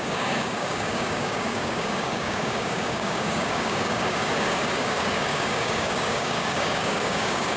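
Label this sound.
ocean waves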